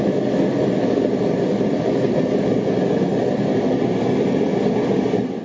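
Propane burner of a homemade foundry furnace running: a steady, deep rushing noise that fades out near the end.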